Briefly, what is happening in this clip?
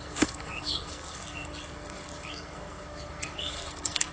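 Small birds chirping in short high calls.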